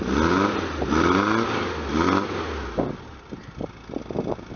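Air-cooled flat-four engine of a VW Beetle, running through an EMPI quarter-pack exhaust, revved three times in quick succession and then settling to a lumpy, uneven idle about three seconds in. It has just been started cold after an engine clean-up and new seals, with its automatic choke not yet set up.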